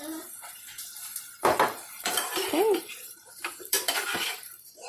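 Metal spoon scraping and clinking against a saucepan while scooping out cooked chicken pieces, with a few sharp clinks, the loudest about one and a half seconds in and near four seconds.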